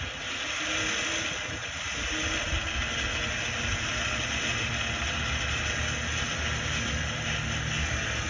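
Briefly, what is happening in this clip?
Badland 12,000 lb electric winch on a Ford pickup running steadily under load, winding in cable to pull the truck and a loaded firewood trailer. The truck's engine runs underneath it.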